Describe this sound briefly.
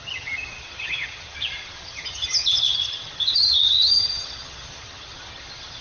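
Forest birdsong: several birds singing in short chirping phrases.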